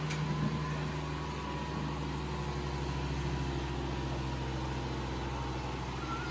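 Diesel tractor engine running hard under full load in a tug-of-war, held at a steady pitch while the front wheels are lifted off the ground.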